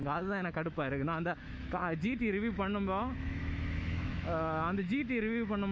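Honda CBR250R's single-cylinder engine running at road speed, a steady low drone heard between bursts of talk, its pitch rising slightly a little past the middle.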